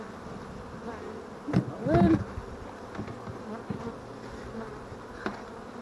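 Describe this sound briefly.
Honey bees from a freshly installed package buzzing around the open hive, with single bees flying close by in short buzzes that rise and fall. A few wooden knocks as the hive box and lid are set in place.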